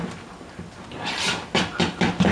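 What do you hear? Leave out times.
A metal fork stirring soft deviled-egg yolk filling in a mixing bowl: irregular clicks and tapping against the bowl, with a few longer, hissy scrapes.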